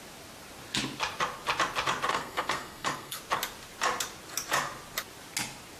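Irregular light plastic clicks and taps from handling a mini sewing machine and pushing its DC power and foot-pedal plugs into their sockets, with a sharper single click near the end.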